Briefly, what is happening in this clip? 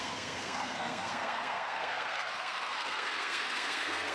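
Fighter jets flying past, their jet engines making a steady, loud rushing roar.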